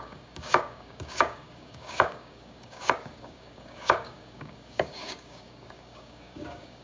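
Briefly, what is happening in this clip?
Chef's knife slicing a peeled potato on a wooden cutting board, a sharp knock each time the blade meets the board.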